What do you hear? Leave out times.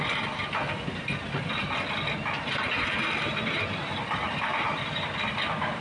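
Kobelco hydraulic excavator's diesel engine running steadily while its bucket digs through river stones, with repeated sharp knocks and clatters of rock against steel.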